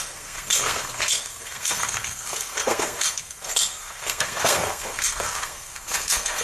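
Long bamboo poles scraping a sand cliff face, with stones and clods knocking as they tumble down: a run of irregular sharp clicks and knocks, roughly one or two a second, over a soft rustle of sliding sand.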